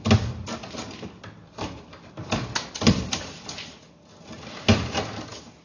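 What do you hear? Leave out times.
Irregular clicks, snaps and knocks of hand tools and copper electrical wire being worked at a metal electrical box, as the wiring for an outlet is made up.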